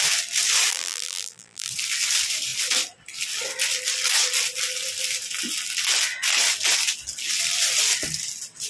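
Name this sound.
plastic packet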